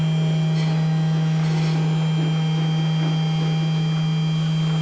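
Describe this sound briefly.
Desktop CNC PCB milling machine running as it slowly mills a shape: its small DC spindle motor gives a loud steady low hum. Fainter, higher thin tones start and stop several times as the axes move.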